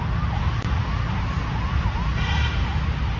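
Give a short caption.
Emergency-vehicle siren in a fast yelp.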